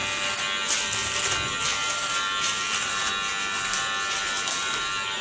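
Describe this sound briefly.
Electric hair clipper buzzing steadily as it cuts short hair at the nape, with a higher hiss that comes and goes.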